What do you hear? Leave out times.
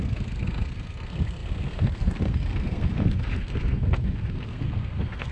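Mountain bike descending a rocky, sandy trail: tyres crunching over stone and the bike rattling with many irregular knocks, over steady wind rumble on the microphone.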